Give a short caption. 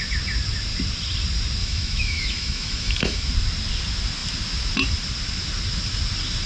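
Riverside outdoor ambience.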